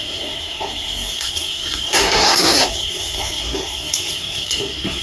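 A short, noisy breath lasting under a second, about two seconds in, over faint scattered clicks of tweezers and a screwdriver on the tablet's frame and circuit board.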